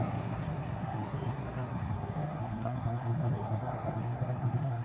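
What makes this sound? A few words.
subway train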